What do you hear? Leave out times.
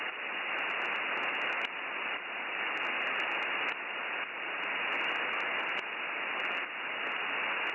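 Winradio Excalibur Pro shortwave receiver in upper-sideband mode on the idle 8918 kHz aeronautical HF channel, giving out a steady hiss of band noise with frequent crackles of static and no transmission.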